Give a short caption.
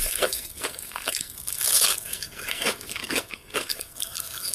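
Close-miked crunching and chewing of breaded, deep-fried cheese sticks and cheese rings, the crisp crumb coating crackling with each bite.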